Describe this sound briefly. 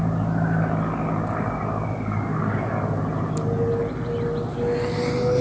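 Light aircraft flying over at a distance.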